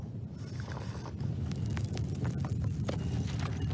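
Deep rumbling of a giant stone sphinx rising out of the sand, growing louder about one and a half seconds in, with scattered crackles and knocks of falling stones and debris.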